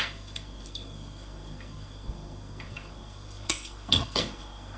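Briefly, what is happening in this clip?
Small clicks, taps and short rattles of supplement containers and their contents being handled, lids and capsules knocking.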